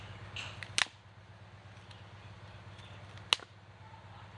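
Dried cow-dung fuel sticks being snapped into short pieces by hand: two sharp, loud cracks, one about a second in and another about two and a half seconds later, with a few lighter snaps just before the first.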